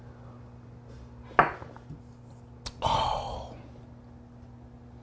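A shot glass knocks sharply onto a table about one and a half seconds in, followed by a light click. Then comes a breathy exhale of just under a second that fades out, the sigh after a shot of soju.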